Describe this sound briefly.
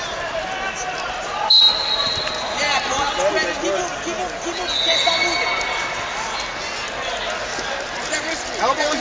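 Referee's whistle blasts in a busy wrestling gym.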